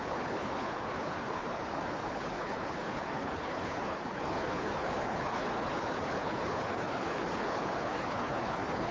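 Mountain stream rushing over a stony riverbed: a steady, even wash of flowing water.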